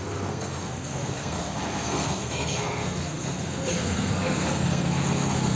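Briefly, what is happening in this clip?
Street traffic noise with a car carrier truck's engine running.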